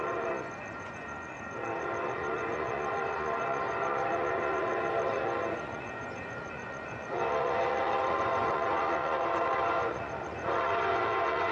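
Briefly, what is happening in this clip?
Amtrak GE P42DC diesel locomotive's Nathan K5LA five-chime air horn sounding a series of blasts, several of them long, as the train approaches a grade crossing.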